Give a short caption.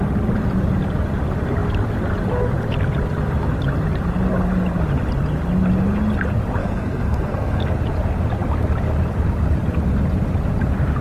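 River water lapping and gurgling against shoreline rocks, a steady wash with small splashes now and then.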